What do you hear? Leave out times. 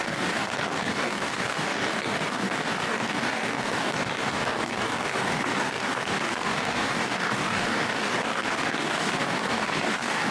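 Steady rain: a dense, even patter of drops with many scattered sharper ticks.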